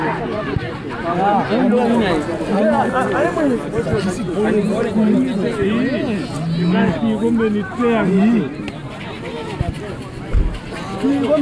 Football pitch, Sinazongwe, Zambia - At the Saturday match....
a match at the local football pitch is a great attraction in the rural community.... especially on Saturday afternoons, this is where you go...
Southern Province, Zambia, 14 July 2018